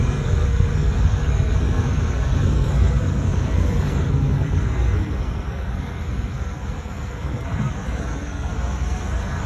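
Low, steady vehicle rumble heard from inside a car on the road, easing a little about halfway through.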